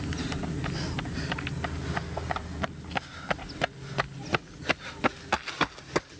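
A runner's footsteps slapping on stone flags, about three strides a second, growing louder as the runner comes closer and loudest as he passes near the end. A low rumble sits under the first half.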